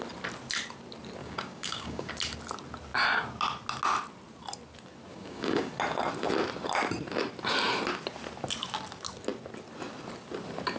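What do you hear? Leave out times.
Close-up biting and chewing of hard white chunks: irregular crisp crunches and cracks.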